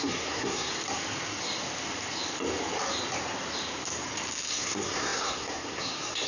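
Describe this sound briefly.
Hot oil sizzling in a kadai with freshly fried peanuts and brinjal pakodi pieces, and scattered clicks and scrapes of a metal wire strainer and ladle against the pan.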